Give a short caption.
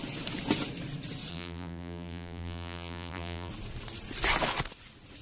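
Dry grass and reed stalks rustling and brushing against the handheld camera as someone pushes through swamp undergrowth.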